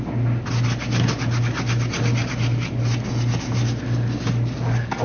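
A bristle paintbrush scrubbing paint onto the rough, lumpy surface of a paper clay pumpkin in quick, scratchy strokes. A low hum pulses steadily underneath, about twice a second.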